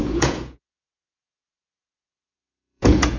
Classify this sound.
Sound effects > Objects / House appliances